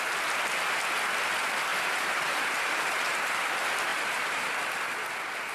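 A large audience applauding: dense, steady clapping that begins to die away near the end.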